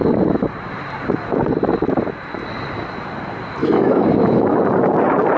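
Wind buffeting the camera's microphone in irregular gusts, turning to a louder, steadier rush from about three and a half seconds in.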